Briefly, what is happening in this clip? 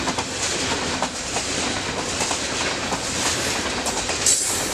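Freight train of hopper cars passing close by, with steady wheel clatter and repeated clicks over the rail joints.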